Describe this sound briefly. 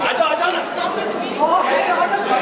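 Many people talking at once in a room, overlapping chatter of men's and women's voices as a group greets one another.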